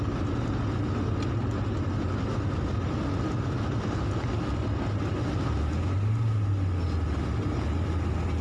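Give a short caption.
Interior sound of a Mercedes-Benz car driving on a wet road: a steady low engine drone with tyre noise.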